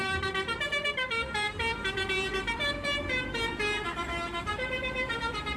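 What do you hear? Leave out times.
Indonesian 'telolet' multi-tone bus horn playing a quick tune.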